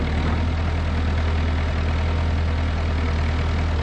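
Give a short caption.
A dump truck tipping a load of gravel, its engine running while the stones clatter and knock as they slide out.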